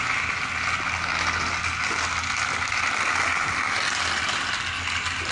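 Battery-powered toy car running along a flexible plastic track: a steady small-motor whir with a fast, fine rattle from the wheels over the track segments.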